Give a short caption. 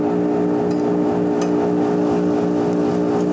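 Smog Hog fume extractor's blower running steadily at speed: a loud, even hum with a regular pulsing beat in it. A few light clicks sound over it.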